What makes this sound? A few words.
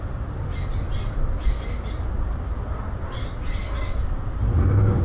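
bird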